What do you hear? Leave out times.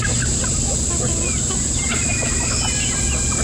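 A large mixed flock of chickens clucking and calling while they feed, many short overlapping calls. A few sharp clicks stand out, and a steady low hum runs underneath.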